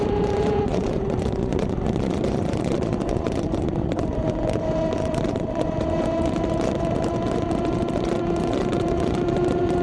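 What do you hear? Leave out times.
Honda CBR600RR inline-four with a Two Brothers aftermarket exhaust, heard from the moving bike: the engine note climbs slowly in pitch under steady throttle, easing off and stepping down at gear changes a few times, with heavy wind rush over it.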